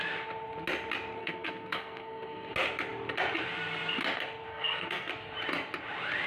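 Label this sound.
push-button switch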